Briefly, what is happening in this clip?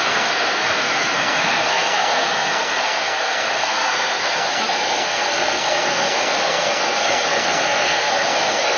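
Ovente handheld hair dryer running steadily, a constant loud whoosh of blown air.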